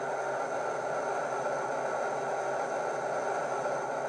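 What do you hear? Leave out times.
Model Class 58 diesel locomotive's DCC sound decoder (ESU LokSound 5 with Howes sound) playing the diesel engine sound through a small ESU passive-radiator speaker: a steady engine note with no deep bass, as the loco draws to a stand and idles.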